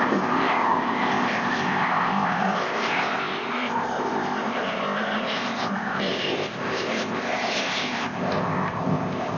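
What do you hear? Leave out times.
Drift cars sliding through a course, their engines revving up and down over screeching tires.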